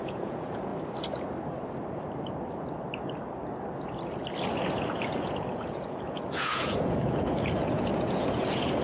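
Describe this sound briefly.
Small waves lapping and sloshing against jetty rocks, with a few brief splashes.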